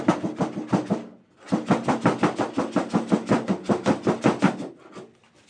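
Hand scraper working quickly back and forth over a car's steel roof, stripping the glued-on vinyl-top backing. It makes even strokes about six or seven a second, in two runs with a short break about one and a half seconds in.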